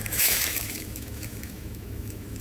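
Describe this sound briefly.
Footsteps crunching through dry leaf litter and twigs on a forest floor, an irregular walking pace with a few sharper cracks mixed in.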